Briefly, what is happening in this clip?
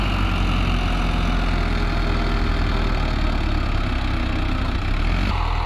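Swaraj 843 XM tractor's three-cylinder diesel engine running under heavy load, hauling a trolley full of sand through deep sand.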